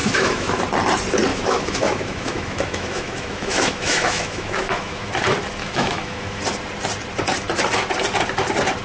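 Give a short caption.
Cardboard packaging of a retail Intel Core i5 processor being opened and its inner boxes and leaflet slid out and handled: irregular rustles, scrapes and light taps.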